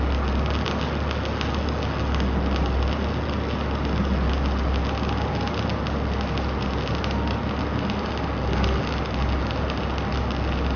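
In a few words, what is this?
welding arc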